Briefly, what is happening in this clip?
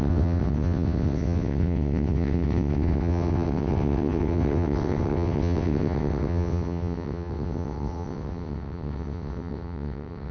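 A two-set JR 115 series electric local train pulling away from a station. The traction motor hum rises in pitch as it accelerates, and the wheels clatter on the rails. It grows loud as the cars pass and fades as the train draws away.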